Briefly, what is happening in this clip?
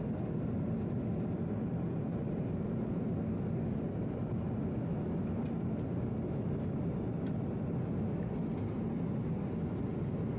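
Steady cabin noise inside a Boeing 777-300ER airliner in flight: an even, unbroken rush strongest in the low range, with a few faint light clicks now and then.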